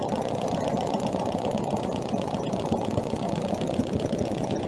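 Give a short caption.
A 2-inch-scale live-steam Shay geared locomotive running under steam. Its exhaust and drive keep up a fast, even mechanical beat.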